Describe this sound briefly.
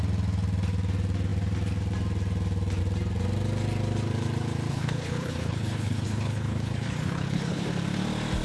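Side-by-side utility vehicle's engine running under load as it drives through snow; the engine note holds steady.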